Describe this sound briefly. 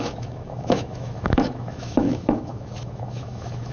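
A kitchen knife knocking on a cutting board: about half a dozen irregular sharp knocks.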